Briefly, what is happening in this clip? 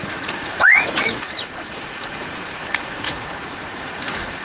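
Sticks and brush of a beaver dam crackling and snapping now and then as a rake pulls at them in shallow water.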